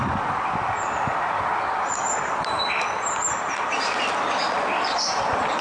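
Outdoor garden ambience: small birds chirping and calling, short high calls scattered over a steady background hiss of distant noise, more frequent in the second half.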